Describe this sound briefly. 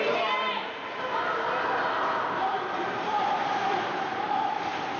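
Ice hockey game sound in an echoing rink.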